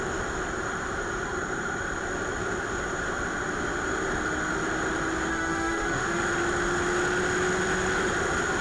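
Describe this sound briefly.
Motorcycle riding at road speed: steady wind rush over the bike-mounted camera's microphone with the engine's drone underneath, its pitch slowly climbing at times. The whole sound grows gradually louder.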